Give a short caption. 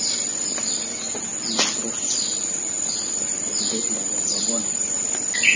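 Insects buzzing steadily at a high pitch.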